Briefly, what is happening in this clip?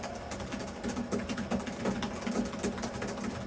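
Fast touch typing on a laptop keyboard.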